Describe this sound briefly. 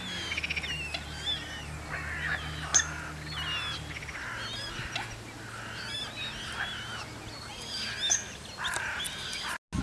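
Mallard ducklings peeping: many short, high calls that rise and fall, kept up throughout.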